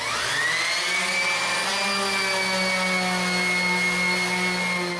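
Electric random orbital sander starting up, its whine rising in pitch over about the first second, then running steadily as it sands the edges of a stack of drawer parts clamped together.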